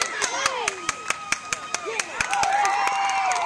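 Spectators clapping and cheering: quick sharp hand claps, about four a second, under shouting voices, with one long drawn-out shout near the end.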